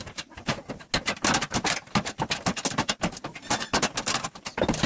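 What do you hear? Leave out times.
Empty tinplate mustard oil tins and flattened tin sheet being handled: irregular knocks, clanks and light rattles of thin sheet metal.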